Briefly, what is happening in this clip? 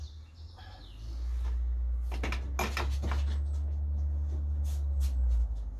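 A metal door latch clicking and rattling.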